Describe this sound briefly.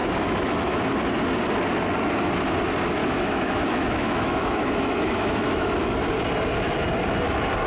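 Lockheed Martin F-35B hovering in vertical-landing mode, its F135 jet engine and shaft-driven lift fan running at high power: steady, loud jet noise with faint whining tones over it.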